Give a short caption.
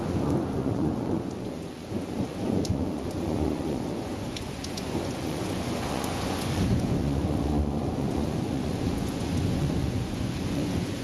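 Thunderstorm: thunder rumbling in long, low rolls over steady rain.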